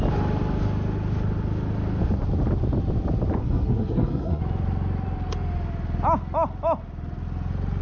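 A Yamaha scooter's small engine running steadily while riding, with a thin steady whine over the low rumble. About six seconds in, three quick beeps sound in a row.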